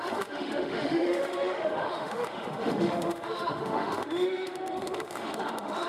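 Talk over the stadium's loudspeakers, mixed with chatter from the crowd in the stands.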